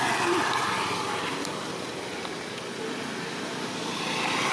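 Steady road traffic noise with no clear engine pitch, swelling near the end as a vehicle comes closer, with one faint sharp click about one and a half seconds in.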